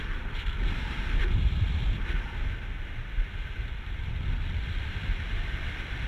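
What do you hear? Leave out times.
Wind rushing over the microphone of a camera worn by a paraglider pilot in flight.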